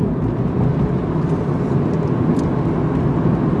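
Steady low rumble of a moving car heard from inside its cabin: engine and road noise while driving, with no sudden events.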